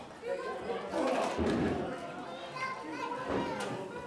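A heavy thud on a wrestling ring's canvas about one and a half seconds in, with a smaller knock near the end, over the chatter and shouts of a small crowd, children among them, echoing in a large hall.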